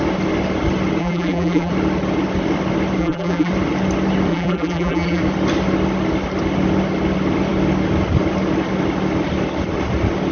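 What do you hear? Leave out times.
Steady machine hum, like a running fan, with two low steady tones and a few faint clicks scattered through it.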